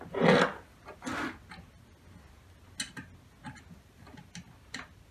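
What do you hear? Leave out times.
Small metal hand tool working on the steel parts of a home-built compressed-air engine while it is being unbolted.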